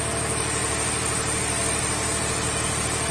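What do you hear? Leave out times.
Steady drone of a scrap car shell baler's power unit running as its grab crane handles a car body.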